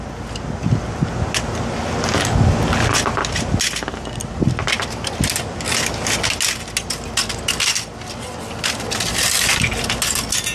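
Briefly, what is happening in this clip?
Hard plastic and metal printer parts clicking, snapping and clattering as they are pried apart and handled, in irregular sharp knocks.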